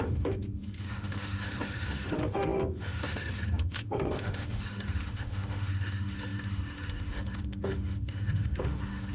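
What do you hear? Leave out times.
A small boat's motor running steadily with a low hum, with scattered knocks and rattles from the boat and gear.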